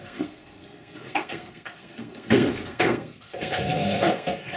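Handling noise: a few sharp knocks and clatters of objects being moved about, with bursts of rustling. The longest and loudest rustle comes about four seconds in.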